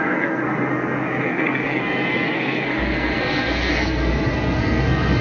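Jet airliner in flight heard from inside the cabin: a steady rushing of engine and air noise, with a deeper rumble coming in about halfway through.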